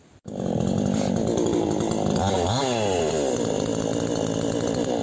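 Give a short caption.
A petrol chainsaw running at high revs as it cuts into the trunk of a rubber tree.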